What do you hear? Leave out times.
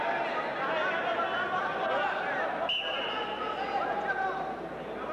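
Many voices chattering in a large hall, cut by five short, steady, high whistle blasts at slightly different pitches: referees' whistles on the wrestling mats.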